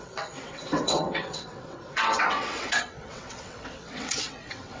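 Hard clicks and clatter from plumbing fittings, hoses and tools being handled at a toilet's wall water-supply valve. There are about five knocks, and the loudest, a little after two seconds in, rings briefly.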